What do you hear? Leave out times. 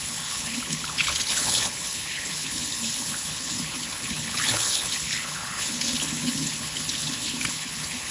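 Kitchen faucet running into a stainless steel sink as conditioner is rinsed out of hair bundles held under the stream.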